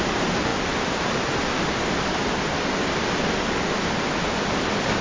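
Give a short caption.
Steady rush of white water pouring and tumbling over rock at a waterfall.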